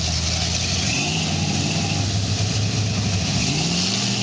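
Lifted pickup truck's engine revving as it drives through deep mud on oversized mud tires, its pitch rising about a second in and again near the end.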